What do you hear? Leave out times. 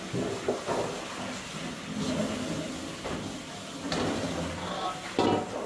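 Soft broom sweeping a hard floor in repeated brushing swishes, with a few sharp knocks along the way.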